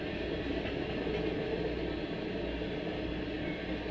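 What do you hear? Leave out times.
Freight train's Tropicana refrigerated boxcars rolling past: a steady noise of steel wheels running on the rails.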